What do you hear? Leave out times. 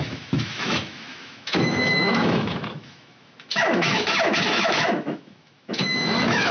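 Electric kids' ride-on toy truck driving under remote control.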